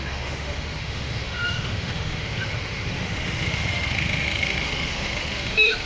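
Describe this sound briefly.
Vehicle engines running at slow speed, a steady low rumble, with voices in the background and a few short high chirps.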